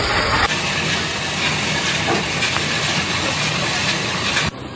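Steady loud hiss of a tile kiln firing. It cuts off abruptly near the end, leaving a quieter steady background noise.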